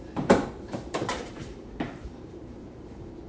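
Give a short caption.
Kitchen clatter: about half a dozen short knocks and clunks of kitchen work.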